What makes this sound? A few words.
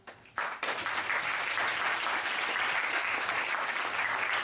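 applause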